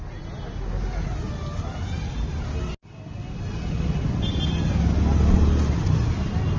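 Busy roadside street ambience: traffic rumble and a babble of nearby voices. The sound cuts out briefly three times, where separate shots are joined.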